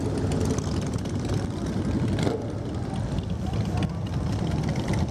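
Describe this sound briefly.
Several cruiser motorcycle engines running at low speed as a group of bikes rolls past, a dense steady engine sound with a few brief louder swells.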